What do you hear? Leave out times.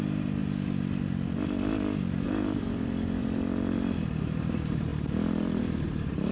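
Dirt bike engine revving up and down repeatedly as the rider accelerates and backs off through the corners of a motocross track, heard from a camera mounted on the bike, with rushing air noise.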